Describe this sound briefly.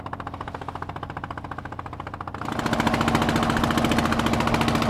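A small wooden fishing boat's engine running steadily, a loud drone of rapid even pulses with a steady hum.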